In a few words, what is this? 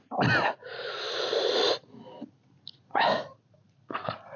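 sneeze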